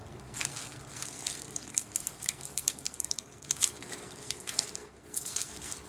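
Hands handling a small diecast model car over bubble wrap: light crinkling and rustling of the plastic wrap, with many small scattered clicks and ticks as packing-foam bits are picked off.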